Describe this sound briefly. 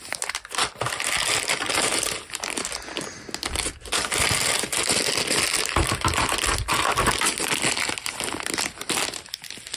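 Plastic zip-lock bags of small wooden game pieces crinkling irregularly as they are picked up, handled and set back into a board game box insert.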